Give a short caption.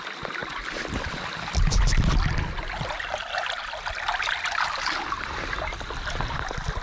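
Shallow brook babbling steadily over stones, with small scattered clicks and rustles.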